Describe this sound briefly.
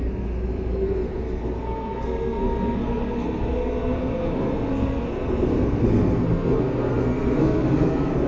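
Tokyo Metro Tozai Line train with permanent-magnet synchronous motors running underground, heard from inside the car: steady rumbling rolling noise.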